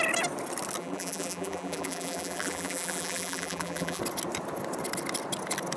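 Coping saw cutting through the end of a wooden axe handle, trimming the top flush with the axe head: a continuous rasp of rapid back-and-forth strokes. A brief higher-pitched sound comes first, in the opening second.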